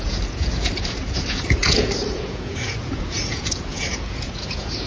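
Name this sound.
fly tying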